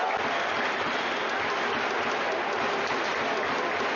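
Stadium crowd noise: a steady din of clapping with voices mixed in.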